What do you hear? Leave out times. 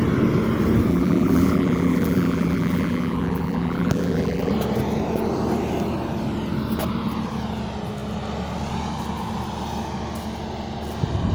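Wheel loader's diesel engine working on a silage clamp.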